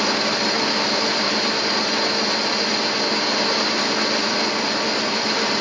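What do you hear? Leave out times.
Boxford lathe running with a boring bar cutting inside a spinning workpiece.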